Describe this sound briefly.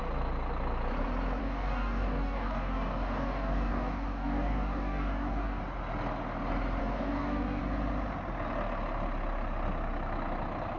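A 2004 Peterbilt front-load garbage truck's diesel engine runs steadily as the truck drives off.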